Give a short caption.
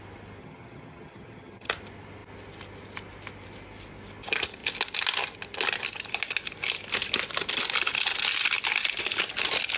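Close-up handling sounds of skincare products: quick clicks, taps and scrapes in several short takes.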